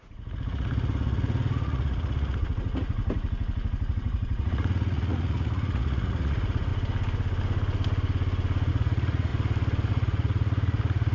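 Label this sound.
ATV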